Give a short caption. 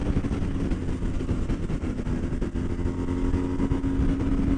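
BMW R1250 GS boxer-twin engine pulling under way, its pitch rising and dropping back again and again as the rider accelerates and changes gear, over a steady rush of wind and road noise.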